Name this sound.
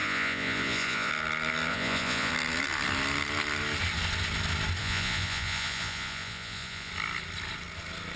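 motorcycle engine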